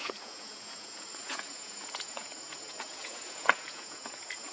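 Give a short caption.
Steady high-pitched drone of forest insects.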